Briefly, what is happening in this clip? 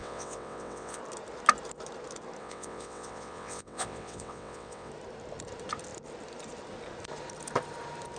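Scattered metallic clicks and taps of hand tools and spark plug parts being handled on top of an engine.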